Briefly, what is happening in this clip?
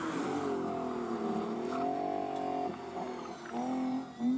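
BMW E36 rally car's engine revving up and down hard as it weaves between cones, with tyres squealing.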